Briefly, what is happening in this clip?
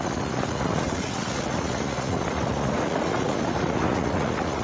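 Wind buffeting the microphone, a loud, steady, rumbling noise.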